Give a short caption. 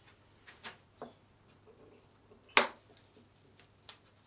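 Scattered knocks and clicks of wooden parts and clamps being handled on a workbench during a headstock veneer glue-up.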